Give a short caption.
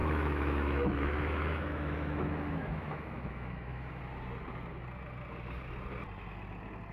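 Diesel engines of a Mahindra Arjun 555 DI tractor and a JCB 3DX backhoe loader running steadily at working speed.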